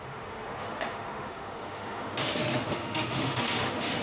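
Built-in electric oven opened, with a steady low hum and a click about half a second in. From about halfway, a run of sharp metallic scrapes and rattles as a metal baking tray is slid out over the oven rack.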